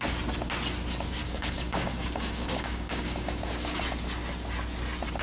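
Chalk writing on a blackboard: scratchy strokes with many short sharp taps as the chalk strikes the board. A steady low hum runs underneath.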